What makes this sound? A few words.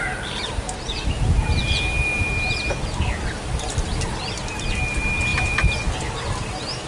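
vehicle horn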